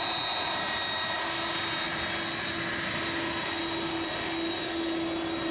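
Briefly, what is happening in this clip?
Airbus A330 twin jet engines running at low taxi power as the airliner rolls off the runway after landing: a steady rush with a held hum and a high whine.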